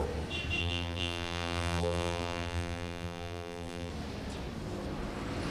El Prado - Trafico cercano
Registrado por: Bernarda Villagomez